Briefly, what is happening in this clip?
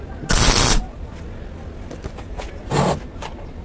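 MIG welder tack-welding a steel fuel-tank strap: a few short ticks as the arc strikes.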